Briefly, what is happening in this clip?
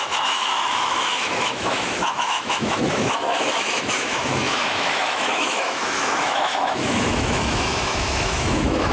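MetroVac Revolution car dryer blowing a steady hiss of air through its hose onto wet car paint, running on one of its two motors.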